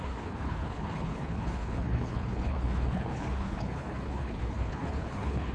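Steady low outdoor rumble, with no distinct single event standing out.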